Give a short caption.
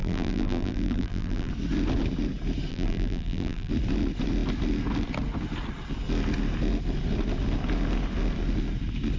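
Wind buffeting the microphone of a mountain bike ride over a rough trail, with a constant low rumble and the clatter and knocks of the bike bouncing over roots and rocks.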